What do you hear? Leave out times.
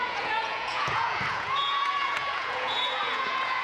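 Volleyball game sounds in a large gym hall: sneakers squeaking on the sport court, the ball being struck, and players' and spectators' voices.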